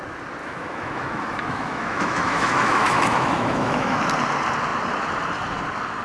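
A car passing by on the road: its tyre and engine noise swells to a peak about two and a half seconds in, then fades away.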